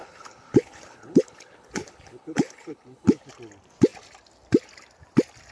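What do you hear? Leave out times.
A catfish kwok (квок), a curved metal rod with a handle, being struck into the water in a steady rhythm.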